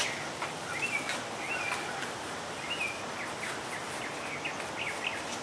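Small birds chirping faintly in the background, many short rising and falling chirps scattered irregularly, with a few light ticks and rustles as a canvas welding blanket is handled over the part.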